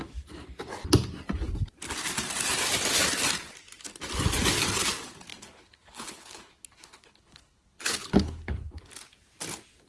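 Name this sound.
tissue paper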